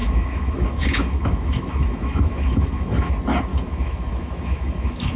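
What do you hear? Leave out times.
A Greek tortoise (Testudo graeca) biting and chewing cuttlebone.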